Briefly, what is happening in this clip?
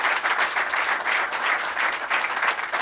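Audience applauding.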